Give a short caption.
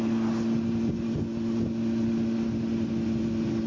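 Honda Hornet 600's inline-four engine running at a steady, high pitch as the motorcycle cruises, the note barely changing.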